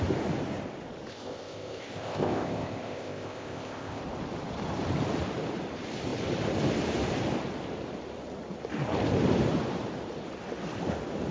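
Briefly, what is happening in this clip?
Ocean surf.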